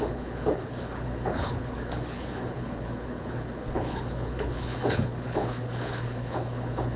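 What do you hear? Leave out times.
Irregular clinks, knocks and scrapes of kitchen utensils against pots and dishes over a steady low hum.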